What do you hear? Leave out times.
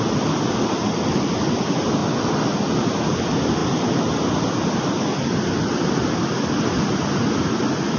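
Fast-flowing river rushing steadily, turbulent white water close by.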